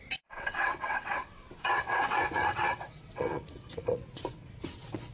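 Stone roller grinding dry-roasted cumin on a stone slab (sil batta): two long gritty scraping passes, then several shorter, quieter rubs of stone and grit.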